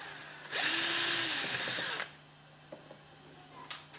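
Small electric screwdriver running for about a second and a half, backing out a screw that holds a side plate on a small magnetic milling table. A sharp click follows near the end.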